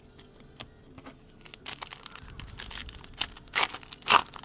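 Foil trading-card pack wrapper being torn open and crinkled by hand. Scattered crackles at first grow into a dense run about one and a half seconds in, with the loudest rips near the end.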